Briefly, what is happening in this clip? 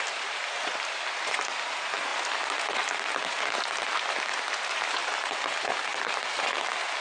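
Rain falling on the leaves of a forest, a steady pattering hiss with many scattered single drips.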